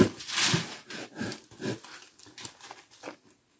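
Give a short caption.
Hands scooping and crumbling damp peat out of a styrofoam box and dropping it over blackberry root cuttings. It comes as a run of short, irregular rustling, crunching scrapes.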